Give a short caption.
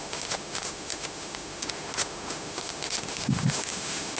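A plastic packet of Tannerite catalyst powder crinkling and ticking in the fingers as it is squeezed and tapped to empty it into the jar.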